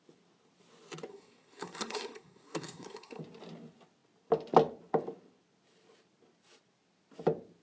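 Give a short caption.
A metal sugar tin being handled, its lid opened and the tin tipped: irregular scraping and rubbing with a few sharp knocks.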